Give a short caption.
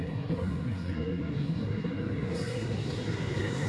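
Double-stack intermodal well cars loaded with containers rolling past: a steady rumble of steel wheels on rail, with a thin steady wheel squeal over it.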